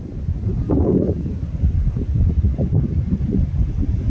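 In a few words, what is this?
wind noise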